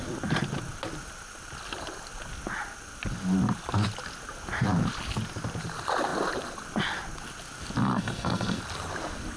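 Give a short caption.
Inflatable boat being pushed through bog grass and weedy shallow water: irregular swishes, splashes and rubbing of vegetation against the boat.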